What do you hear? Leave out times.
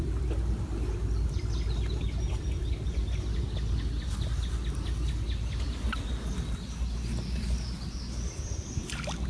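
Steady low outdoor rumble.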